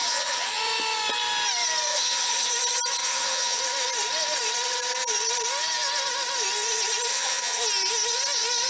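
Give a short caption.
High-speed rotary tool running steadily, its bit grinding metal from the intake port of a motorcycle cylinder head during porting.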